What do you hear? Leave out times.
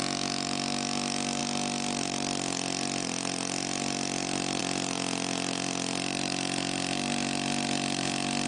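Conley 120 dual-overhead-cam four-valve four-stroke glow engine running steadily with a propeller on a test stand.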